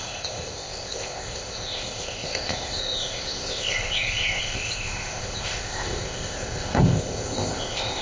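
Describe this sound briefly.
Forest ambience: small birds chirping in short, scattered calls over a steady high insect buzz.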